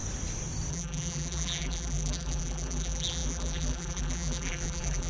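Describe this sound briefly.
Steady high-pitched insect chorus, with many short bird chirps scattered through it over a low background rumble.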